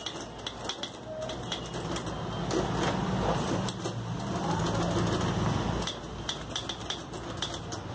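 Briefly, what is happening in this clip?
Godrej Prima manual typewriter being typed on: a dense, irregular run of key strikes clacking against the platen.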